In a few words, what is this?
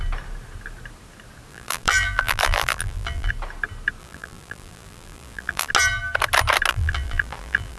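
rifle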